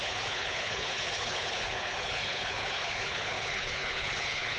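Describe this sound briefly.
Airbus A330-300's Rolls-Royce Trent 700 turbofan engines running as the airliner rolls down the runway after landing.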